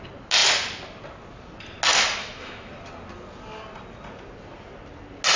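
Three 10 m air pistol shots, sharp cracks about 0.3 s in, a second and a half later, and near the end, each trailing off in a short echo.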